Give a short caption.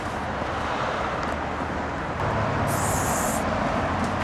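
Aerosol spray-paint can hissing in on-and-off bursts over steady street traffic noise.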